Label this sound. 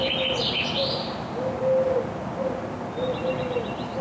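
bird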